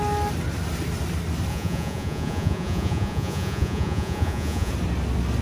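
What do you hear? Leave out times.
Motorboat running under way through choppy water, with water rushing and wind buffeting the microphone.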